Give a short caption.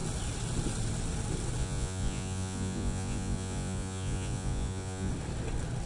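Pancake batter sizzling on a hot, greased flat-top griddle: a steady, high hiss.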